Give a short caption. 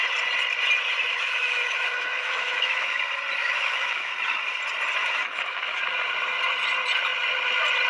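Crawler bulldozer working, with a continuous mechanical clatter of its steel tracks and a steady high whine.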